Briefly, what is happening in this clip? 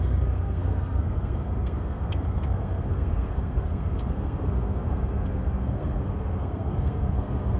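Steady low rumble of a car driving along the road, heard from inside the cabin.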